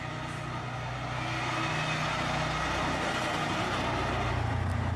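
A motor vehicle passing by: a rushing hiss that swells to a peak about three and a half seconds in and fades, with a low engine rumble that grows stronger near the end.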